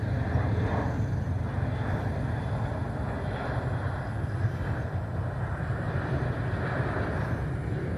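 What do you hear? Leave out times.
Boeing 777-200LR's GE90 turbofan engines at approach power on final approach, a steady low jet rumble.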